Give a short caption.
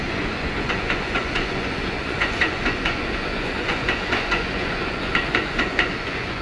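A New York subway train of R62A cars pulls out of an elevated station and runs past, its wheels clacking over the rail joints.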